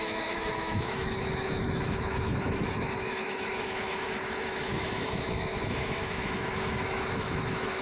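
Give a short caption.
Leaf blower running steadily, its motor pitch stepping between two speeds a few times. Gusts of low rushing air come and go as the blast hits the leaves.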